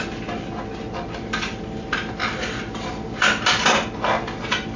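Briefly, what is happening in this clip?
Metal band clamp clinking and rattling against a carbon-fibre exhaust pipe guard as it is threaded through the guard's holes.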